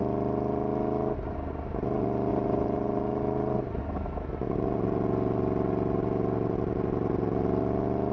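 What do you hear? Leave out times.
Yamaha MT-10's crossplane inline-four, running through a decat full exhaust system.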